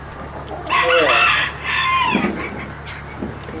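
A rooster crowing once, starting about a second in and lasting about a second and a half.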